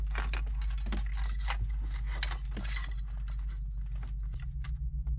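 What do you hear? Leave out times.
Wiring harness cables and plastic plug connectors rattling and clicking as they are handled and plugged into the back of an aftermarket car radio head unit, over a steady low hum.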